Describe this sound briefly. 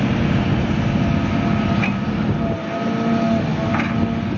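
Hitachi Zaxis 350H excavator's diesel engine running steadily under load, with a faint hydraulic whine that wavers as the machine digs and swings soil into a dump truck.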